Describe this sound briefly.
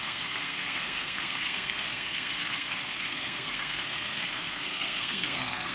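Stuffed zucchini deep-frying in a pot of hot oil: a steady sizzle.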